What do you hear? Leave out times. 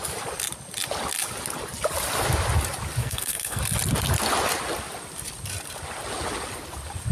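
Sharp clicks and snaps of a hand cutting tool working through dry deadwood on a santigi (Pemphis) bonsai stock.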